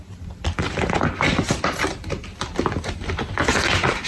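Plastic packaging and small reusable goodie bags crinkling and rustling as they are handled, a run of small crackles starting about a second in.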